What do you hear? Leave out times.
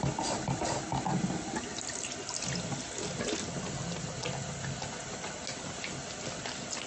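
Bathroom sink faucet running a thin steady stream into the basin drain while hands are soaped and rinsed under it.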